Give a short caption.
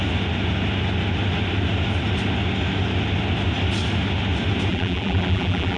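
GE diesel-electric locomotive of Thailand's GEA class idling steadily at a standstill, a loud, even engine hum.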